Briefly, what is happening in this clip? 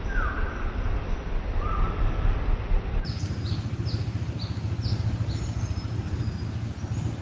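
Wild birds calling in trees.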